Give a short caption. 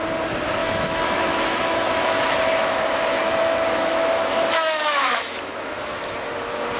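Madill 2250 tracked logging machine working, its engine and hydraulics running with a steady high whine.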